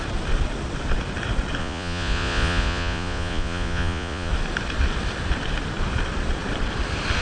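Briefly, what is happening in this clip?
Wind buffeting the microphone in a steady low rumble.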